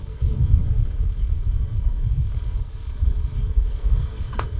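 Wind buffeting the microphone outdoors: a low, uneven rumble, with a faint steady hum under it and a brief high chirp near the end.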